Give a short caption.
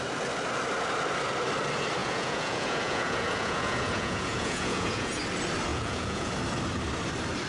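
A train passing close by.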